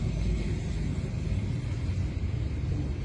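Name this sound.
street ambience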